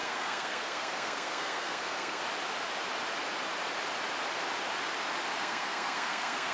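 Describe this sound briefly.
Bow Falls on the Bow River: white water pouring over the rock steps. The rushing is loud and steady throughout, with no breaks.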